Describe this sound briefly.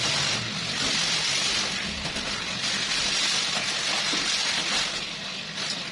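Scattered knocks, clicks and rustling as a person stands on a wooden step stool and rummages through boxes and bags on a high storage shelf.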